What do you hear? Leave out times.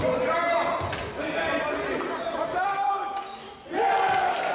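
A basketball bouncing on a sports-hall floor during play, the knocks echoing in the large hall, under players' and spectators' shouting voices.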